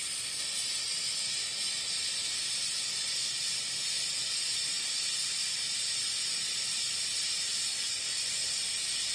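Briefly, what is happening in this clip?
Oxygen and MAP-Pro fuel torch burning with a steady, even hiss of the flame and gas flow.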